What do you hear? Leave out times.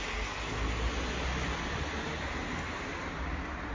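A car driving past on the street.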